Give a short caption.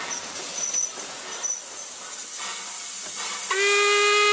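A steam tank locomotive's hiss and running noise grow louder as it draws in with its train.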